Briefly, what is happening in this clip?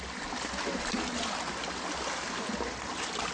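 Small sea waves lapping and splashing among shoreline rocks in irregular surges.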